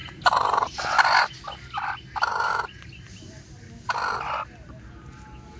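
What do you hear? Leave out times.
Broody hens sitting on their eggs, calling again and again in short calls.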